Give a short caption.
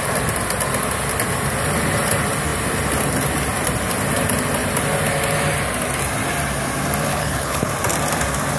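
UAZ-469 off-roader's engine revving up and falling back as its tyres spin in deep mud.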